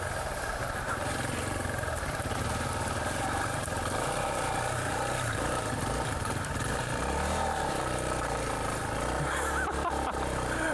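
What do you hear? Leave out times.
Yamaha Serow 250's air-cooled single-cylinder four-stroke engine running at low speed over a rough forest trail, its note rising and falling with small blips of throttle.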